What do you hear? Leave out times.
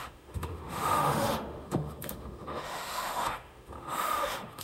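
A sheet of origami paper being folded by hand: irregular rustling and crinkling as it is lifted and turned, scratchy rubs as the folds are creased flat against the table, and small clicks from fingers and paper tapping the tabletop.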